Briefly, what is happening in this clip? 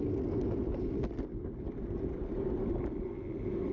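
Loud, steady low rumble of wind buffeting a bicycle-mounted action camera's microphone while riding, mixed with city street traffic.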